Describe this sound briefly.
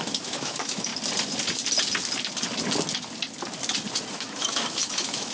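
A person crawling on his belly through a narrow rock crevice: coveralls scraping on rock and loose sand and grit crunching under him, a dense run of small scrapes and crackles.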